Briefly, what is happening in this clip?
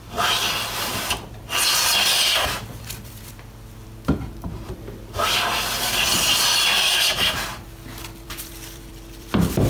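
Restored Stanley Bailey No. 5 type 11 bench plane shaving along a board edge in three strokes, the last one longest, each a hissing swish of the iron lifting a full-length shaving. A few sharp knocks.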